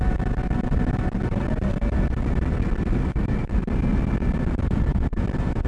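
Cabin noise of a car cruising at highway speed: a loud, steady low rumble of tyres on the road and wind.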